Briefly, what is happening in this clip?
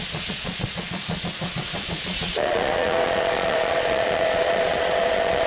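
C12-class steam tank locomotive working hard, with regular exhaust chuffs and the hiss of steam from its open cylinder drain cocks.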